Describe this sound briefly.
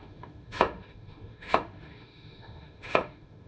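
Chef's knife slicing a yellow bell pepper into strips, each cut ending in a sharp knock on a plastic-wrapped wooden cutting board.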